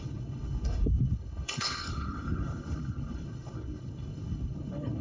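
Gas hose's quick-connect plug pushed onto the outlet of an LP gas cylinder regulator, with a low handling thump and then one sharp metallic click with a brief ring about one and a half seconds in as the coupler latches.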